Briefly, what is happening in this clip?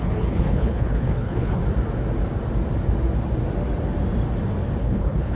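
Steady road and engine rumble inside a moving car at cruising speed.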